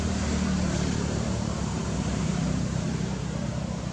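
Motor vehicle engine running, a steady low rumble with traffic noise.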